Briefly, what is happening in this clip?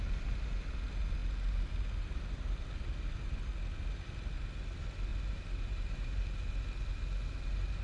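Motorcycle engine running steadily under way, heard from the rider's seat as a deep, continuous rumble.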